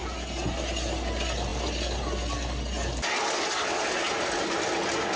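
A ladle scraping faintly in a steel saucepan of halwa mixture over a low hum. About three seconds in, water poured from a small pot into the hot pan starts a loud, sudden hissing and sputtering.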